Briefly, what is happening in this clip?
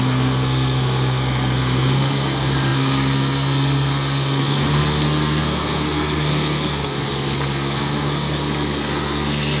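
Small engine of a rice transplanter running with a steady drone.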